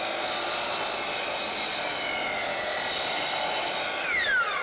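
Hitachi miter saw's motor running at full speed with a high whine while its blade cuts a teak board, the pitch sagging slightly under the load. About three and a half seconds in it is switched off and the whine falls steeply as the blade spins down.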